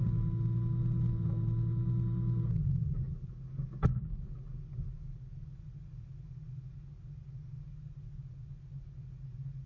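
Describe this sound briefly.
Car engine heard from its own bonnet.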